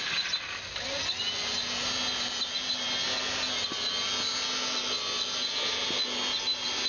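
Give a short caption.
Converted electric garden tractor's 24-volt DC motor and drive whirring as it drives along, getting louder as it comes closer.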